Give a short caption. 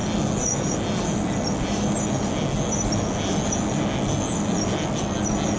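Syil X5 CNC milling machine jogging its table slowly back under handwheel control: a steady mechanical hum with a faint high whine from the axis drive.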